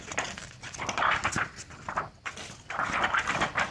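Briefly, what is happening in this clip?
Thin plastic diffuser films from a tablet screen's LCD backlight being lifted and handled, crinkling and rustling in bursts with small clicks and taps.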